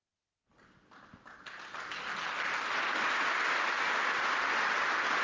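Audience applause that begins about a second in from silence and builds over the next two seconds to a steady level.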